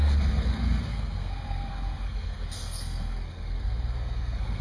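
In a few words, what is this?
buggy engine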